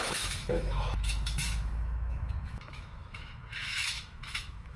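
An axe head on the end of a motorbike chain hitting a log with one loud, sharp chop just after the start and a smaller knock about half a second later, then the chain's metal links clinking and rattling a few times.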